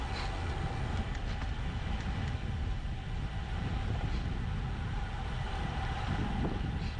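Wind buffeting the microphone of a cyclist's camera while riding: a loud, steady low rumble.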